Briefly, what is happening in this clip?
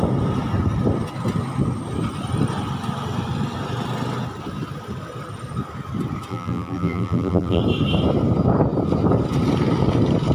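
Engine of a moving vehicle running while driving, with road and wind noise.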